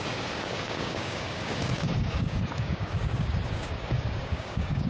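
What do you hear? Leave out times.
Wind buffeting the microphone in irregular gusts.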